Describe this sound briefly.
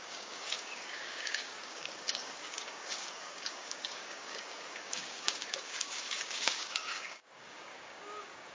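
Domestic chickens clucking.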